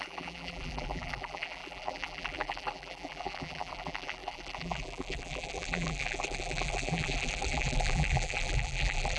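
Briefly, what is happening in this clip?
Muffled underwater sound heard through a waterproof camera housing.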